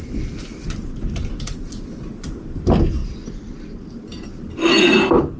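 A silicone spatula scrapes and stirs scrambled eggs in a nonstick saucepan, with a low thump about two and a half seconds in. Near the end the pan scrapes against metal and knocks sharply once as it is moved off the stove grate.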